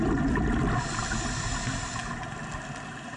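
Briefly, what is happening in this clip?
Underwater recording of a scuba diver breathing through a regulator.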